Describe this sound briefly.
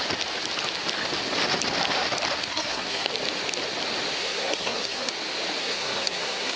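Whitewater of a river standing wave, a steady rushing roar of churning water.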